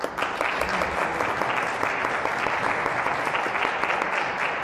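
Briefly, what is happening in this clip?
A brief hush.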